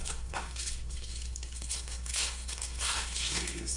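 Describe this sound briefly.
Plastic wrap on a sealed trading-card box crinkling and tearing under the hands as the box is opened, an irregular run of sharp crackles.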